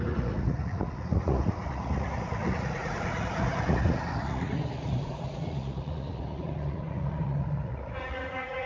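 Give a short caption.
Trucks' air horns sounding as heavy lorries drive past.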